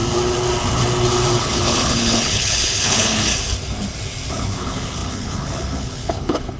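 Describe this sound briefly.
Rotary carving tool spinning a sintered diamond bit at about four to six thousand RPM, grinding wet fire agate under light pressure.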